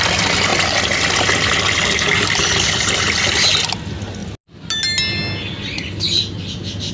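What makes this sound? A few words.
water tap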